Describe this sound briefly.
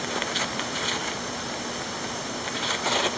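Roborovski dwarf hamster digging in sand.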